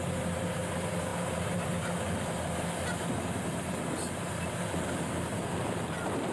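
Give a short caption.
Tracked rice combine harvester running under load while cutting rice: a loud, steady drone of engine and machinery.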